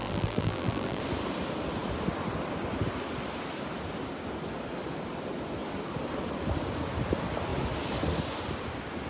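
Small Gulf of Mexico surf breaking and washing up a sand beach as a steady hiss, with wind buffeting the microphone in low, uneven rumbles. A brighter wash of surf swells up near the end.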